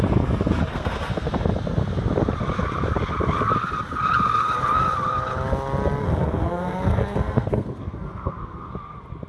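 Mazda MX-5 Eunos Roadster with a 1.8-litre four-cylinder engine driven hard round cones: its tyres squeal through a turn for a couple of seconds, then the engine note rises as it accelerates away and stops suddenly a little after seven seconds in. Wind buffets the microphone throughout.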